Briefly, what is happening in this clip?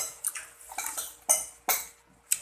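Eating sounds: a metal spoon clinking and scraping against a ceramic bowl while she chews, heard as a string of short, sharp clicks.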